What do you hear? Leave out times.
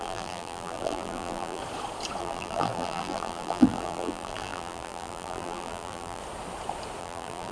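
Steady rush and ripple of shallow river water running over rocks. Scattered small splashes come from a kayak paddle.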